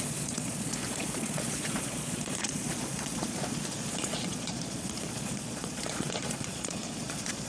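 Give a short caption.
Wood campfire crackling with scattered sharp pops over a steady hiss. A pot of water is steaming and donuts are frying in a cast iron skillet over the flames.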